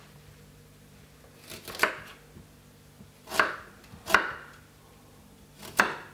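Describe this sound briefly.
Chef's knife cutting a piece of ginger on a wooden chopping board: five sharp knife strikes on the board, irregularly spaced.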